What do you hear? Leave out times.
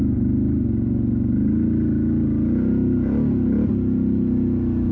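ATV engine running steadily under way, its pitch shifting a little with throttle.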